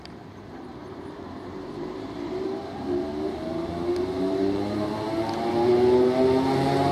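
Class 315 electric multiple unit pulling away, its traction motors whining and rising steadily in pitch as it gathers speed. It grows louder as it comes past close by.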